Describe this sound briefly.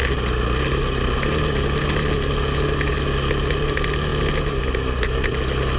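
Honda TRX450 quad's single-cylinder four-stroke engine running under throttle while riding, heard close from a camera on the handlebars. The engine pitch shifts with the throttle.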